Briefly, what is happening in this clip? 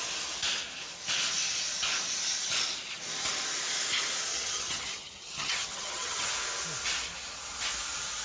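Steam locomotive venting steam.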